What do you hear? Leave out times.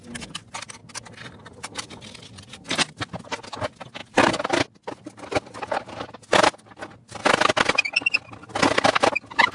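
Irregular knocks, clicks and scrapes from handling tools, hardware and a plywood tool stand, with a few longer scraping stretches.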